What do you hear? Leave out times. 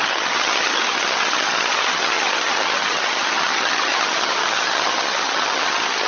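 Turia Fountain's jets and cascades splashing into the stone basin: a steady, unbroken rush of falling water.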